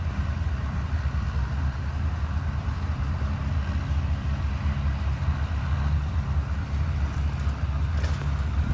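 Tractor engine running steadily as it pushes a boat on its trailer out into the surf for a beach launch: a low, even drone.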